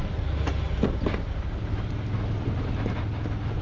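Can-Am side-by-side's engine, just started with the key, running with a steady low rumble, with a couple of short knocks about a second in.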